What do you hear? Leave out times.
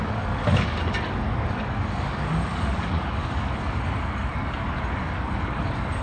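Peterbilt 320 automated side-loader garbage truck running and creeping along.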